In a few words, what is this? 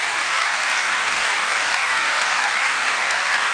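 audience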